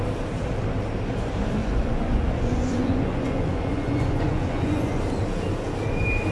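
MTR M-Train electric multiple unit running at speed, heard from inside the carriage: a steady rumble of wheels on rail and running gear. A faint motor tone rises slightly through the middle, and there is a brief high squeal near the end.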